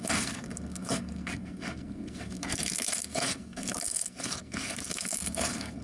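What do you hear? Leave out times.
Pink slime being pressed, folded and squished by hand.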